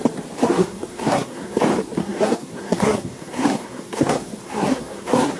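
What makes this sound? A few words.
footsteps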